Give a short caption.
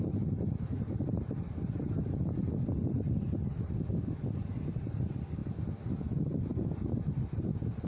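Low, fluctuating rumble of moving air buffeting the microphone, steady throughout with brief dips.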